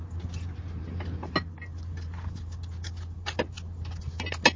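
Scattered sharp metallic clinks and knocks of tools and steel suspension parts as a new rear trailing arm is worked into place in the subframe, over a steady low hum.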